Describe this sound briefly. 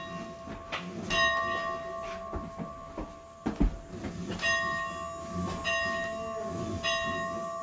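Church bell rung by hand on its rope, struck over and over at an uneven pace, each stroke ringing on into the next.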